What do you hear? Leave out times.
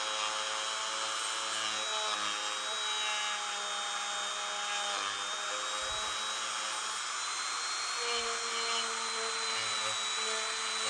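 Handheld rotary tool spinning a felt polishing bob against the steel of an usuba knife blade: a steady high motor whine over a rubbing hiss, with a few brief louder scrapes.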